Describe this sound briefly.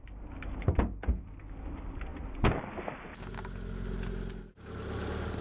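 A car's engine running as its tyre rolls over and crushes a series of objects: sharp cracking and breaking sounds.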